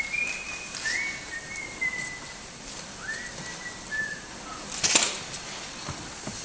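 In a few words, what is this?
whistling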